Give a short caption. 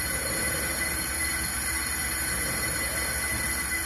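On-car brake lathe machining a brake rotor on the vehicle: the rotor spins steadily while the cutting bits shave both faces, giving a steady high-pitched metallic squeal over the machine's hum.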